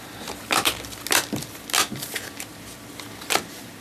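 Glossy Panini Optic basketball cards being flipped through by hand, each card slipping off the stack with a short, sharp snap. There are three snaps about half a second apart starting about a second in, and one more near the end.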